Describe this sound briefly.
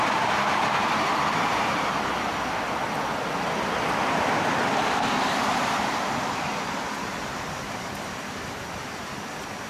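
Street traffic.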